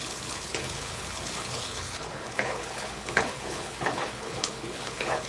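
Diced onions and garlic sizzling in hot oil in a non-stick wok, stirred with a wooden spatula that scrapes and knocks against the pan several times, more often in the second half.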